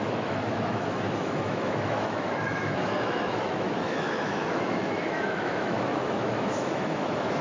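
Loud, steady crowd noise of many voices blending together.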